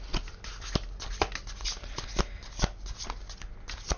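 A tarot deck being shuffled overhand by hand: a quick, irregular run of soft card slaps and flicks as cards are pulled from one hand into the other.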